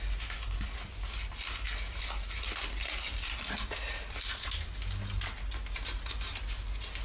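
Irregular small clicks and rustles, one a little louder about three seconds in, over a steady low hum in a small room.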